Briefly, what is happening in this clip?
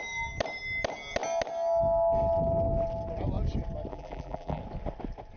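Pistol shots in three quick strings, each hit answered by the ringing clang of steel plate targets, with the plates still ringing in the pauses between strings.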